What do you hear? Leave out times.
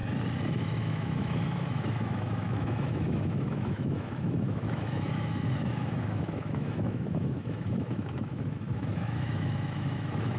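Motorcycle engine running on a ride over a rough dirt road, its note rising and falling a few times with the throttle, with wind rumbling on the microphone.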